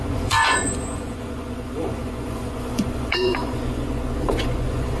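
Heavy steel chain clanking against the dozer's steel track and frame: a sharp metallic clank with ringing about half a second in, a ringing ding about three seconds in and a lighter click near the end. An engine idles steadily underneath.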